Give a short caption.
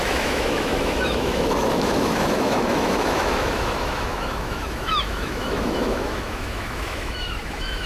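Sea waves washing onto a stony beach below a cliff, with three larger surges rising and falling over the steady wash. A bird chirps throughout in quick runs of short high notes.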